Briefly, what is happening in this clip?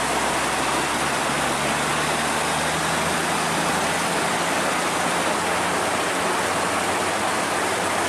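Heavy rain pouring down in a steady, dense hiss.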